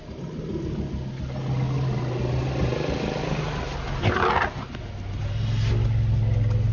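African elephant vocalising: low, drawn-out rumbling tones with one short, harsh trumpet blast about four seconds in.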